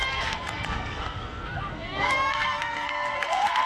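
Several high voices shouting and calling out at once on a women's football pitch, players and sideline spectators overlapping, with long drawn-out calls in the second half.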